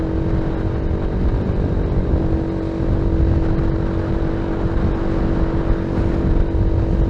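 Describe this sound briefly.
Motor scooter being ridden at a steady speed, its engine holding one even note under heavy wind rumble on the handlebar-mounted camera's microphone.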